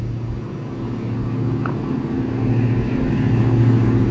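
Diesel locomotives of an approaching freight train, a steady low engine drone that grows louder.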